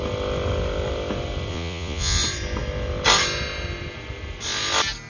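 Homemade table saw running steadily, with three short bursts of cutting noise as a thin wooden strip is fed through the blade, about two and a half, almost three and a half and four and a half seconds in.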